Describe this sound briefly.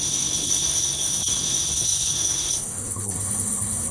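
Ultrasonic cleaning tank running with its transducers immersed. It gives a loud, high-pitched whine of several steady tones over a low hum.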